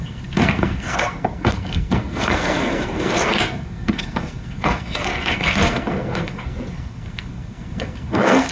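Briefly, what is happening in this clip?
Irregular knocks, thumps and scrapes of a child handling a plastic laundry basket and toys.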